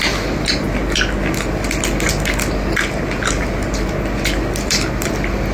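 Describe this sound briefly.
Close-miked eating of chili-marinated shrimp: steady chewing with many small crunches and wet mouth clicks as the shells are bitten.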